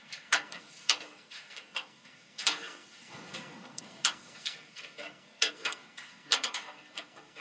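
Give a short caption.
A steel combination spanner clinking against the battery terminal nut and bolt as it is worked round and repositioned, in irregular sharp metal clicks.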